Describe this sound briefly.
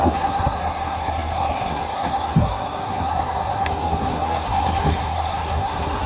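Small fishing boat's outboard motor and deck rope hauler running with a steady hum and a steady whine. Scattered knocks and thuds come as shrimp basket traps are hauled aboard and handled on deck.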